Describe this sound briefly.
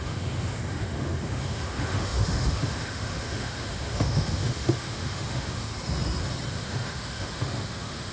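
Cordless drill spinning a flexible rotary brush rod inside a badly clogged dryer vent duct, the rod rattling and scraping in the duct, with a steady rushing noise and a few small knocks.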